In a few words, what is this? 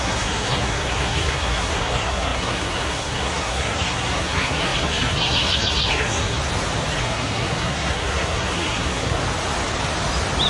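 birds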